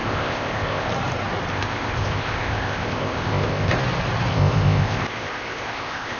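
Tomato risotto sizzling and bubbling in a non-stick frying pan while a silicone spatula stirs it. The stirring stops about five seconds in, and a low rumble drops away with it, leaving the steady sizzle.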